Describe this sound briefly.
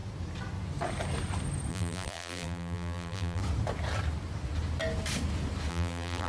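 A shovel scooping dry sand and tipping it into plastic buckets.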